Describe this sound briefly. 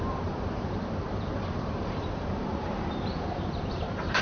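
Small birds chirping on and off over a steady low background noise.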